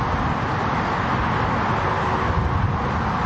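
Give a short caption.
Steady rumble of vehicle engines, even in level throughout.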